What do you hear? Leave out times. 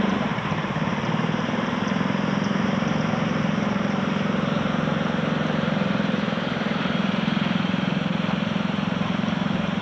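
Steady drone of a car's engine and road noise, a low hum that stays even throughout.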